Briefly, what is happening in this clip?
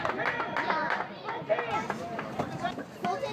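Indistinct chatter and calls from people around a baseball field, with scattered sharp knocks and claps.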